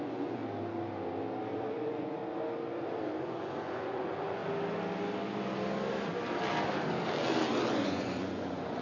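V8 engines of dirt late model race cars running hard around a dirt oval, their pitch drifting up and down through the corners. The engines grow louder with rising and falling sweeps as cars pass, from about six to eight seconds in.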